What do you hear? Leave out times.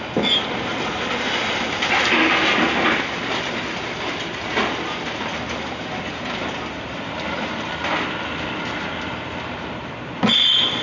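A wrecking ball demolishing a concrete and steel building: a continuous clatter of falling debris, dense with sharp knocks.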